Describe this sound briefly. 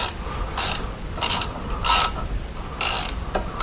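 Hand ratchet wrench worked in short strokes on a bolt at the front hub.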